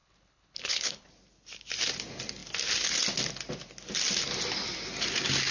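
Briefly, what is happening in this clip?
Red paper wrapping of a firecracker pack crinkling and tearing as it is handled and opened, with the paper-covered firecracker tubes rustling.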